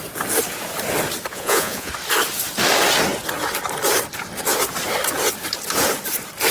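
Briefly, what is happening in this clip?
Cattle sniffing and breathing right at the microphone in a string of short, uneven snuffles.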